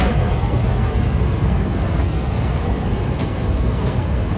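Low, steady outdoor street rumble, with a faint click just after the start.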